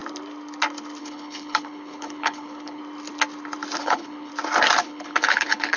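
Turkish 8mm Mauser cartridges on brass stripper clips clinking and clattering as they are pulled out of the bag and spread over the table: a few light clicks at first, then a dense metallic rattle from about four and a half seconds in. A steady low hum runs underneath.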